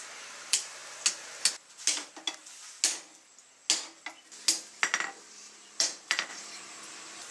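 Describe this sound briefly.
Hand hammer striking red-hot steel rebar on a steel post anvil.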